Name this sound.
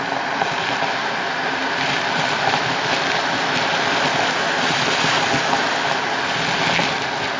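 vacuum cleaner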